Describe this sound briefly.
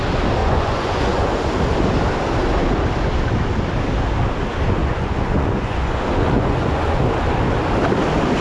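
Ocean surf washing over jetty boulders.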